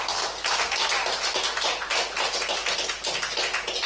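A small audience applauding, many separate hand claps in an irregular patter.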